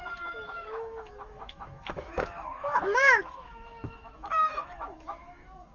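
Birds calling: a run of short pitched calls, with one loud call about three seconds in that rises and then falls in pitch.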